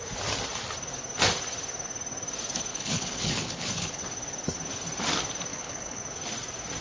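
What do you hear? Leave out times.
A steady high insect trill over faint background hiss, with scattered sharp clicks and knocks.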